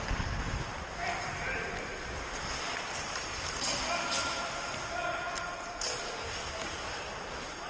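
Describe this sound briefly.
Ice hockey play heard from a skater's body camera: skate blades scraping and carving the ice as a steady rush of noise, with occasional sharp knocks of sticks and puck. Distant players' voices come and go.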